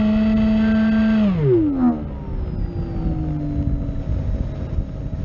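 Battery-powered flying wing's electric motor and propeller whining at a steady pitch, heard from the onboard camera; about one and a half seconds in the throttle is cut and the whine falls quickly away, leaving wind noise as the wing glides.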